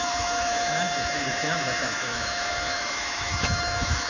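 Paint spray gun hissing steadily as it sprays paint onto a tractor's fuel tank, with a constant whining tone under the hiss.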